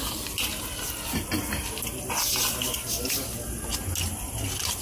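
Spoons clinking and scraping against ceramic plates and serving bowls as food is dished out and eaten, with a few sharp clinks.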